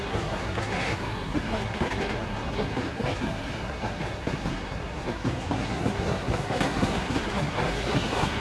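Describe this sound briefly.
Train passing at moderate speed.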